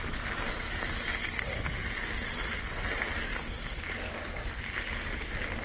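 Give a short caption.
Wind buffeting the camera microphone over tyre and trail noise from a mountain bike being ridden on dirt singletrack.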